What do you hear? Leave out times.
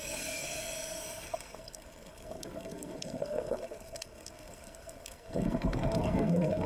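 Scuba diver breathing through a regulator underwater.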